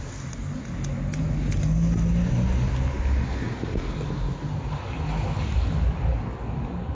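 Low rumble of a car passing on the street, swelling about one and a half seconds in and fading away, with a single sharp click midway. Faint crunching of a cat chewing dry kibble runs underneath.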